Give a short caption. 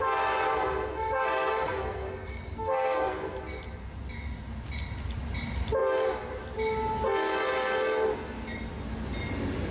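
Amtrak P42DC diesel locomotive's multi-chime air horn blowing a series of long and short blasts as the train approaches, with the engine's low rumble beneath.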